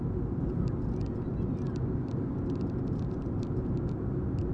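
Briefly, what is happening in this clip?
Fiat 500 TwinAir's 875 cc two-cylinder turbo engine running at a steady cruise, heard from inside the cabin, under a steady rumble of road and tyre noise, with scattered small clicks throughout.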